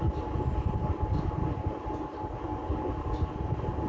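Marker pen writing on a whiteboard in a few faint short strokes, over a low uneven rumble of room noise with a thin steady hum.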